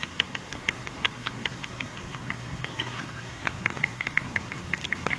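Ginger long-haired cat chattering: a rapid, uneven run of short, high clicking chirps, about four or five a second.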